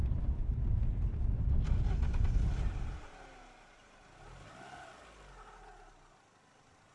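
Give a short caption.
Street traffic: a steady low rumble of road vehicles.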